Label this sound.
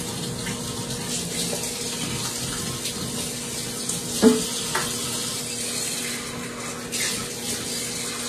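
water tap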